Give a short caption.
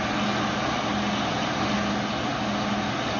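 Heavy diesel engines of a tracked tractor and a semi truck idling steadily, with a faint regular pulse in the sound.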